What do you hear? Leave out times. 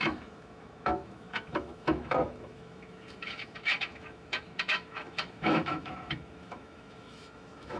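Irregular light clicks and knocks of an interior cargo rack's brackets, slats and bolts being handled and fitted.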